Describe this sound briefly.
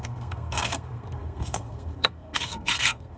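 Steel trowel clinking and scraping on bricks and wet mortar in short, irregular strokes as bricks are laid and the joints trimmed, over a low steady hum.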